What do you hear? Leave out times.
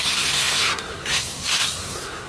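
Aerosol lubricant spray hissing from a can with a straw nozzle onto the seized float arm of an old fuel-tank sending unit to free it.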